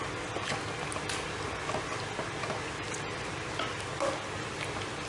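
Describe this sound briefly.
Metal ladle stirring a thick chicken curry in an aluminium pot: wet squelching of the gravy with scattered light clicks and knocks of the ladle against the pot.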